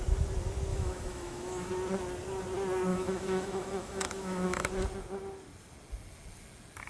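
Wings of a flying insect buzzing close to the microphone, a steady hum that stops about five and a half seconds in. There is a low rumble near the start and two short clicks near the end of the hum.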